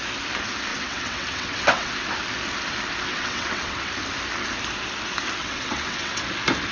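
Chicken pieces and sliced vegetables sizzling steadily in a hot skillet, with a few sharp clicks from the tongs as chicken is set into the pan, the loudest about one and a half seconds in and another about six seconds in.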